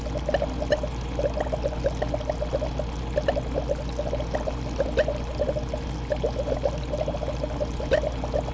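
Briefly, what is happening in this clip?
Aquarium water bubbling and trickling steadily, a fast, continuous run of small bubble pops over a low, steady hum.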